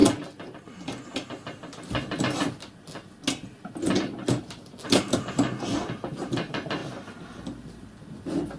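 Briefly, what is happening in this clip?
Small steel brake parts being handled and fitted by hand: irregular metal clicks, taps and scrapes as a clevis is fitted to the brake equalising bar.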